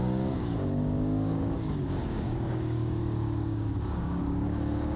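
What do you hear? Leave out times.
Capello SP78 moped engine running low and steady.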